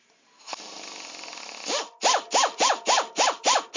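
Chicago Pneumatic 1/4-inch air drill drilling the head off an aluminium Avex pull rivet: a steady run for about a second, then the trigger pulsed in quick short bursts, about four a second, each a brief whine that rises and falls as the motor spools up and down.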